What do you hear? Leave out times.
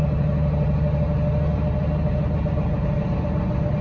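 Double-decker bus engine and drivetrain heard from inside the upper deck: a steady low drone with a faint higher whine, which steps up or down in pitch several times as the bus runs.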